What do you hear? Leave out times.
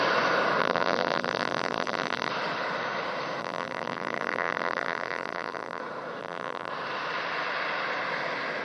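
Gas turbine engine of the 1968 Lotus Type 56 Indy car running: a steady jet-like rush with a faint high whine, fading as the car drives away.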